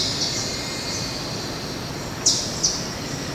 bird's soundscape and wind noise in trees, São Sebastião da Grama - SP, Brasil - bird's soundscape and wind noise in trees
This soundscape archive is supported by Projeto Café Gato-Mourisco – an eco-activism project host by Associação Embaúba and sponsors by our coffee brand that’s goals offer free biodiversity audiovisual content.